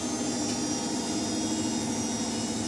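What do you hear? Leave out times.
Samsung WF80F5E0W2W front-loading washing machine running mid-cycle.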